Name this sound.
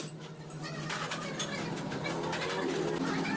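clicking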